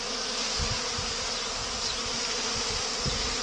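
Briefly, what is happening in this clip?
Honeybees buzzing steadily at a hive entrance, a busy flight of foragers coming in loaded with pollen. A few soft low thumps sound.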